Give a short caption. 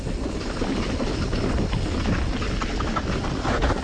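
Steel hardtail mountain bike rolling down a dirt singletrack, heard from a camera mounted on the bike: a steady rumble from the tyres, with many small knocks and rattles from the frame and drivetrain over bumps and roots.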